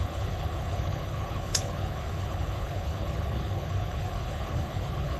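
Steady low room hum with a single sharp click about one and a half seconds in, from a Sony ZV-1 compact camera being handled.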